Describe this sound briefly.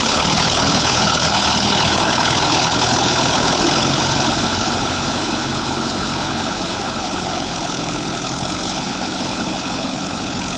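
Diesel tractor engine running under steady load while its rear rotavator churns through the flooded, muddy paddy field during puddling.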